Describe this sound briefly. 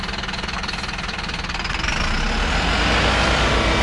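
Expedition truck driving on a gravel mountain track, its engine running in a steady low drone.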